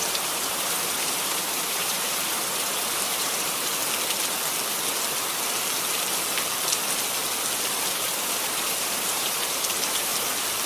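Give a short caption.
Steady rain: an even, unbroken hiss of falling drops with faint fine ticks, holding the same level throughout.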